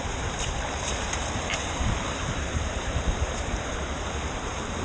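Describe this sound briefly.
Fast-flowing river rushing steadily.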